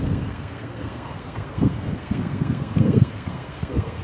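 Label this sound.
bird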